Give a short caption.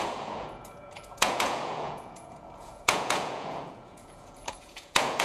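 AR-15-style carbine firing a string of about eight shots, some in quick pairs and some single.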